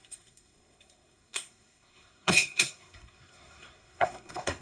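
Kitchen utensils clinking and knocking against a non-stick wok and crockery: a few light clicks, then sharp knocks about two and a half seconds in and again near the end, as a wooden spatula works through stir-fried vegetables.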